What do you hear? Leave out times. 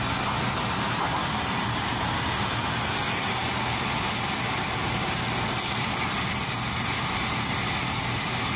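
An oxy-fuel gas torch.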